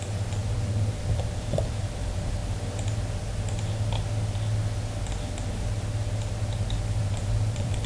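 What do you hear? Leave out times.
Scattered soft clicks of computer keys being typed and a mouse being clicked, over a steady low hum.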